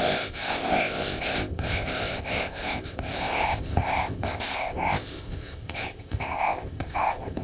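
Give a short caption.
Soft scratching of an orange coloured pencil on sketchbook paper, drawn in a quick series of short curved strokes.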